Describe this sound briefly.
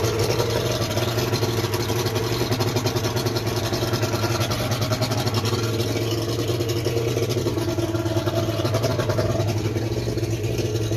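1991 Mercury Black Max XR4 150 hp six-cylinder two-stroke outboard running at idle. As the Quicksilver throttle/shift lever is worked.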